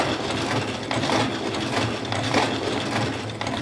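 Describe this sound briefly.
Hand-cranked 3D-printed plastic fish automaton running, its printed gears and cams meshing in a rapid, rough plastic clatter caused by the small layer steps left from the 3D printing.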